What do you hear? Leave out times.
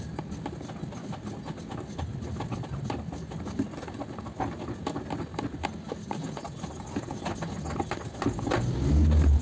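Hand screwdriver working screws out of the plastic housing of an ironing appliance: many small irregular clicks, taps and scrapes of metal on plastic as the unit is handled.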